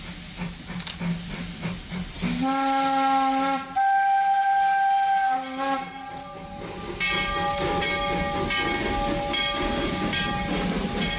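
Steam locomotive No. 68 drawing near with its exhaust chuffing, then its steam whistle blowing for about three seconds and a short toot after. From about six and a half seconds in its bell rings steadily over the chuffing and the hiss of steam at the cylinders.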